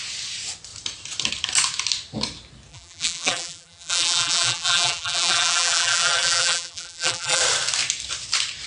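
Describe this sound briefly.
A cardboard sheet being handled, moved and dragged on a hard floor: rustling, scraping and tearing-like noise in irregular bursts, with a few sharp clicks.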